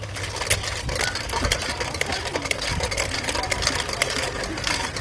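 Rapid, irregular clattering of utensils in a metal mixing basin as salad is tossed, over a low steady hum.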